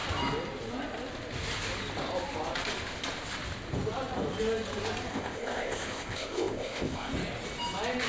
Plus-Markt Rathauspassage
sa, 14.06.2008, 18:10
stress im plus, betrunkener erhält ladenverbot und will seinen ausweis zurück, polizei kommt, ist aber nicht zuständig, weil sie sich um einen ladendiebstahl kümmern muss
14 June 2008, ~18:00